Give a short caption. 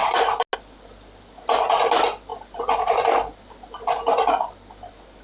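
Tomato rubbed by hand across a stainless-steel grater.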